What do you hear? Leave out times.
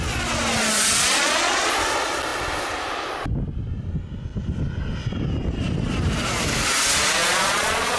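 Turbine-powered model jet flying repeated passes.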